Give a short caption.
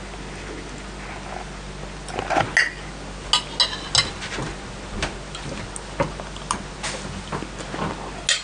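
Metal spoon and fork clinking and scraping against a bowl as rice, cabbage and hot dog are scooped up, in irregular clusters of sharp clicks, with chewing in between.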